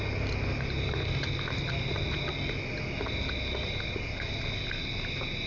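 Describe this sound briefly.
Close-miked eating sounds: chewing and small wet mouth clicks from a handful of rice and chicken eaten by hand.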